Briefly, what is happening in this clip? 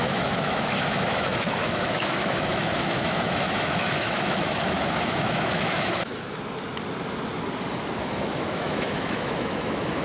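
Steady rush of water pouring through a river dam, with a couple of short knocks.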